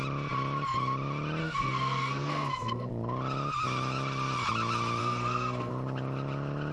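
Nissan S13's SR20 four-cylinder engine held at high, steady revs with brief dips in pitch several times, while the tyres squeal steadily through a drift; the squeal breaks off for a moment about three seconds in.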